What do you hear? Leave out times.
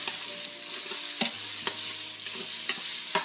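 Ground beef sizzling in the hot oil of an Instant Pot's stainless steel inner pot on sauté, stirred with a plastic spoon that scrapes and clicks against the pot several times.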